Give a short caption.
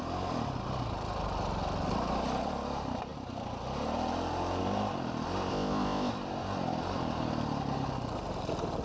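Dirt bike engine revving up and down continuously as it is ridden, its pitch climbing and dropping over and over with throttle changes.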